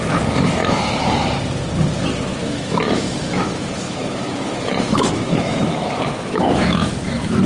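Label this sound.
pig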